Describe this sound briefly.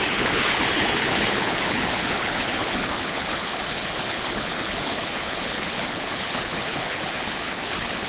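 Waterfall and river rapids: a steady, loud rush of water pouring over rocks.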